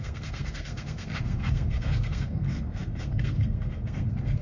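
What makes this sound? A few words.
paintbrush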